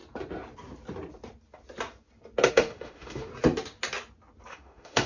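Plastic vitamin bottles and travel containers knocking and clattering against each other in a cardboard box as they are picked up and moved, with a run of sharp clicks and taps, the loudest in a cluster past the middle and one more near the end.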